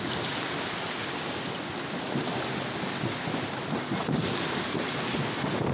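Heavy rain and strong wind in a storm over choppy open water: a steady rushing noise, with wind gusts buffeting the microphone about four and five and a half seconds in.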